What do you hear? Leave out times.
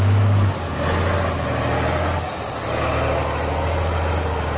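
Tatra truck-trial truck's diesel engine working hard under load as it climbs.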